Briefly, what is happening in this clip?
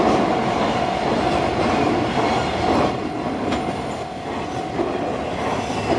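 Loaded container flat wagons of a freight train rolling past on a curve, with a running rumble and wheel clatter and a steady, continuous wheel squeal.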